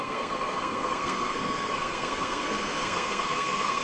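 Stream water rushing over rocks close by: a steady, even rush, with a thin steady tone running along above it.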